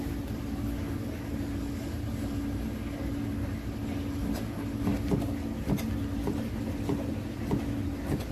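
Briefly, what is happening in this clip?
Knife slicing a raw white-fish fillet into sashimi on a plastic cutting board.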